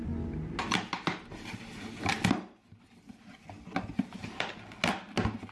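Hands opening a cardboard shipping box: a string of sharp clicks, taps and scrapes as fingers pick at the packing tape and handle the box, with short pauses between.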